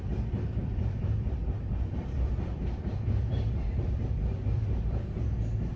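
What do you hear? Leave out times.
Passenger train running steadily, heard from on board: a continuous low rumble with a faint clatter of the wheels on the track.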